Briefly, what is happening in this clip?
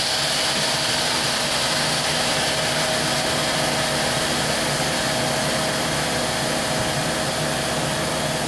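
Steam locomotive hissing.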